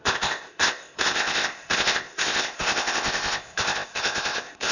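Umarex HK416 V3 gas-blowback airsoft rifle firing: a few single shots, then rapid full-auto bursts with the bolt cycling on each shot.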